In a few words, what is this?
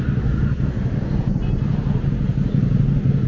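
traffic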